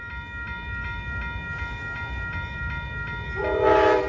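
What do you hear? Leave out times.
Amtrak GE Genesis diesel locomotive approaching with its engine rumbling.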